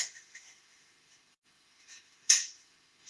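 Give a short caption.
Light clicks and scraping of small plastic model-kit parts being handled and fitted together: a 1/24 car chassis with its wheels and metal axle.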